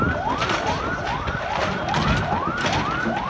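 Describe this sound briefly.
Emergency vehicle siren sounding a fast yelp.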